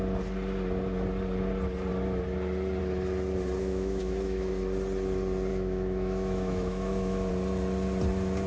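Side-by-side UTV engine running at a steady pitch while cruising at a constant speed.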